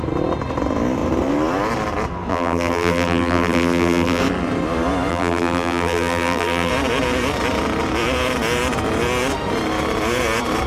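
Dirt bike engine revving as it pulls away and accelerates, its pitch climbing and dropping again and again through the gear changes, with a brief drop about two seconds in.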